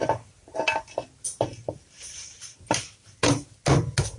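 Metal clutch cover of a Bajaj Boxer engine knocking and clacking against the crankcase as it is fitted and pressed into place: about a dozen sharp knocks at uneven spacing, the loudest in the last second and a half.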